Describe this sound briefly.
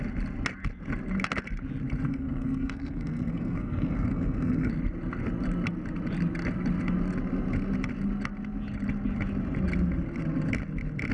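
Electric scooter riding over pavement, heard from a camera mounted on it: a motor hum that rises and falls in pitch with speed, frequent rattles and knocks from the rough surface, and low wind rumble.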